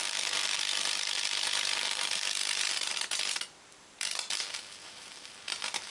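High-voltage electrical arcing from a microwave-oven-transformer rig: a dense, steady crackle that cuts off abruptly about three and a half seconds in, then a short burst and a few scattered crackles as the arc works on a CR2025 coin-cell battery.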